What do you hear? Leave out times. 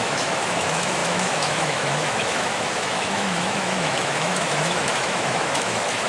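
Steady rain sound, an even, unbroken hiss, with the faint mumble of a voice buried low underneath: the hidden affirmations of a subliminal track.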